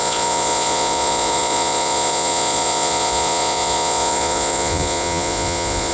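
Bus wheelchair lift's electric motor running with a steady whine as the lift is raised, cutting off near the end with a clunk. It runs smoothly, the lift working normally after its wiring repair.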